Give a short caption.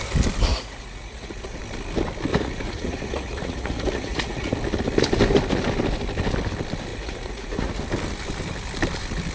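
Gravel bike riding over a forest track.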